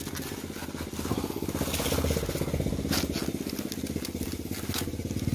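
A small engine running steadily with a fast, even putter, getting louder about one and a half seconds in and again near the end. A few sharp crackles come over it.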